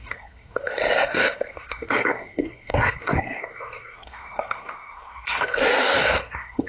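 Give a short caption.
Close-miked mukbang mouth sounds: chewing soft chicken.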